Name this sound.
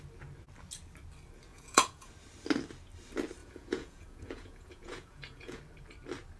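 chewing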